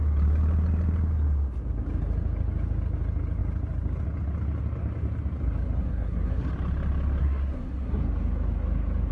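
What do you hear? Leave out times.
Fishing boat's engine running steadily under way, a low, even drone.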